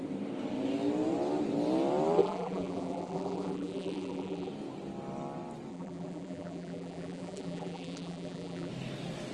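A vehicle accelerating: its pitch rises for about two seconds, drops suddenly near two and a half seconds in like a gear change, climbs again, then settles into a quieter steady running sound. A few faint clicks come near the end.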